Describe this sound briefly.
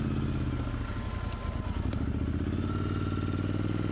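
Triumph Scrambler 1200 XE's parallel-twin engine under way on a dirt trail, its pitch rising and falling over and over as the throttle is opened and closed through the gears.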